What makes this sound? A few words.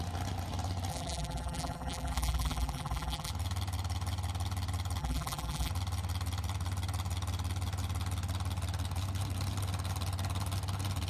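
dragster engine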